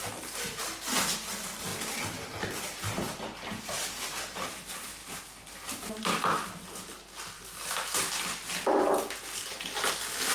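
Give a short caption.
Clear plastic bag wrapping crinkling and rustling in irregular bursts as it is pulled and torn off a bottle.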